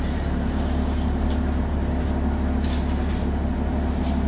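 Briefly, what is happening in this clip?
Cummins C8.3 diesel engine of a 1995 Nova Bus RTS running, heard from the rear of the bus while under way.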